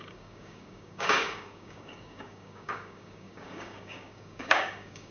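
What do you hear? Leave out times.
Sharp clicks and knocks from a cardboard coin bank being handled.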